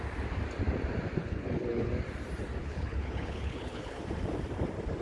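Wind buffeting the microphone outdoors: a steady, uneven low rumble with a hiss above it.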